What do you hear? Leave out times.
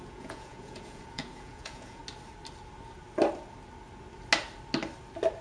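Spatula knocking and scraping against a plastic pitcher as the last of the soap batter is scraped out.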